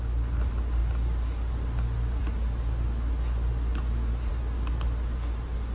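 Computer mouse clicking a few times, sparse single and double clicks, over a steady low hum.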